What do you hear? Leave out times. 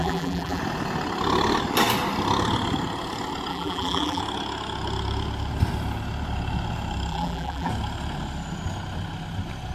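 Kubota M6040SU tractor's diesel engine working as its front blade pushes dirt.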